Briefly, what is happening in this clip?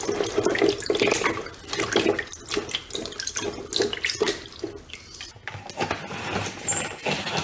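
Hands swishing and shaking vegetables in a salad-spinner bowl full of water in a sink, with irregular splashing.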